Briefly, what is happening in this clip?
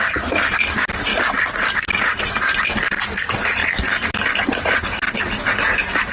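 Fingers squishing and mixing rice and curry on a ceramic plate, with close wet chewing and lip-smacking of eating by hand, and a dense run of small wet clicks and a couple of sharper ones.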